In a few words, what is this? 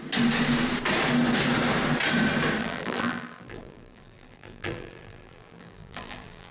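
ladder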